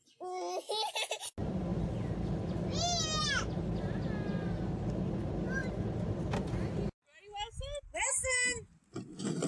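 Babies and toddlers babbling and squealing in short bursts. In the middle a steady low rushing noise runs for several seconds under one high, falling child's squeal, then stops abruptly.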